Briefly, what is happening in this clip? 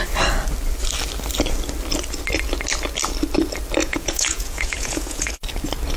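Close-miked chewing of a cream-filled matcha crepe towel roll: many small mouth clicks and smacks throughout.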